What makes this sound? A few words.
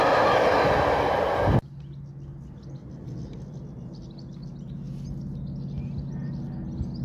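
freight train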